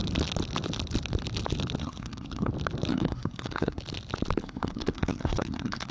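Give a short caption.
Thunderstorm wind and rain.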